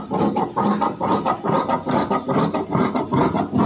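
Large tailor's shears cutting through cloth laid on a wooden table: a steady run of snips, about three a second.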